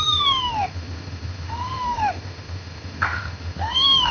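A young kitten crying: three high mews, each rising then falling in pitch, the first the loudest. A short rustle comes between the second and third.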